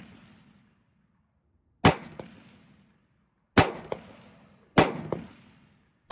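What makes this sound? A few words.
rifle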